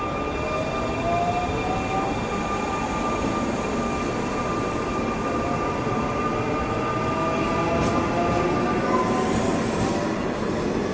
At the Bruges station. Passengers are in a hurry : sound of the suitcases on the cobblestones. Entering into the station, intense reverberation in the reception hall. A person explains what to do to tourists. Walking to the platforms, intercity trains upcoming. Supervisors talking and some announcements.
Brugge, Belgium, 16 February 2019, 10:50